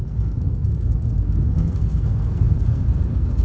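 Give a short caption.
Cabin of a McDonnell Douglas MD-88 airliner landing.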